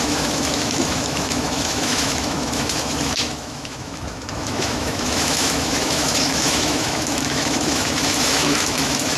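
A swarm of giant honey bees buzzing as they pour off their exposed comb: a steady low hum that dips for about a second just after a sharp click near the middle, over scattered crackling.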